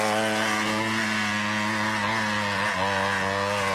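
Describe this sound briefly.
Dirt bike engine running hard at high revs under load up a steep, loose hillclimb, a steady droning note whose pitch slowly sags as the engine labours on the slope.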